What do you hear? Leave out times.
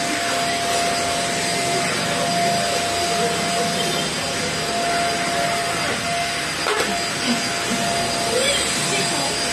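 Vacuum cleaner running steadily with a constant whine, its floor head being pushed across a tiled floor.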